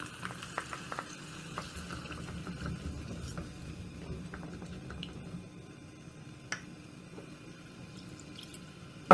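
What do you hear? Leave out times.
Onion and tomato sizzling in oil in a clay pot while a wooden spoon stirs them.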